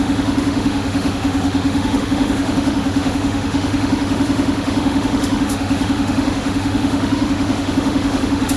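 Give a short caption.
Sazgar auto rickshaw engine idling steadily, running after a long winter lay-up.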